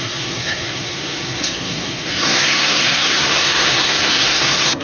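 Kitchen tap running into a stainless-steel sink over freshly boiled spinach in a colander, turned on about halfway through and cut off abruptly near the end.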